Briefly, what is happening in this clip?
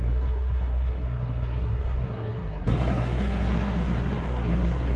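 McCormick MC130 tractor engine running steadily under load while pulling a 32-disc harrow through the field soil.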